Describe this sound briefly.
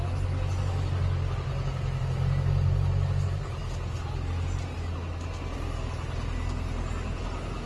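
Tractor engine running steadily under load, a low drone heard from inside the cab, rising and falling a little in level.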